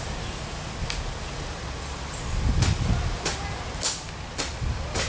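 A long-handled digging tool chopping and scraping into a pile of clayey earth: a string of sharp, irregular knocks, about one a second, the loudest a little past halfway through.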